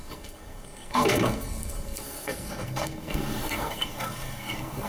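Metal clinks from a hand tool at the blade-guide bearings of a Valex SN209 bandsaw as the guides are adjusted: one louder metallic clatter about a second in, then a few light clicks.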